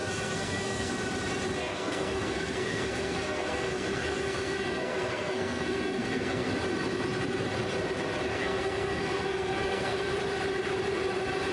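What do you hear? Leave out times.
Loaded coal train's hopper cars rolling steadily past at track side, a continuous rumble of wheels on rail with steady ringing tones over it.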